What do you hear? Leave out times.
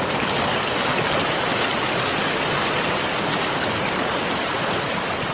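Loud, steady rush of river whitewater heard from a kayak.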